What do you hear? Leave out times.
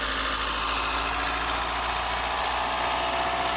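Volkswagen Jetta's four-cylinder common-rail turbodiesel running steadily above idle at about 1,800 rpm.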